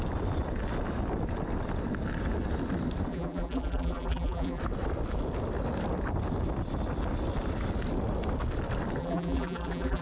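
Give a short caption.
Mountain bike descending a dirt trail heard from a GoPro on the rider: steady wind rush over the camera microphone mixed with tyre rumble and the rattle of the Scott Ransom 910's frame and drivetrain.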